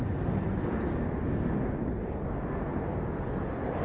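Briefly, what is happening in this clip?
Airbus A300-600 freighter's Pratt & Whitney PW4158 turbofans at takeoff power as the jet lifts off and climbs out.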